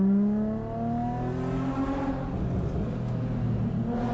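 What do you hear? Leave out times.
Infiniti G35's 3.5-litre V6 heard from inside the cabin, revving up as the car accelerates.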